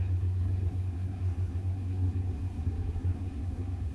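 Boat motor running steadily: a constant low rumble with a steady hum over it.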